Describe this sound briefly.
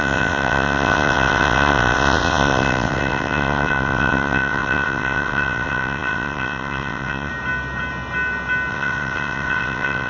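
Railroad crossing warning bells ringing in a quick, steady repeating pattern as the crossing activates and the gates lower.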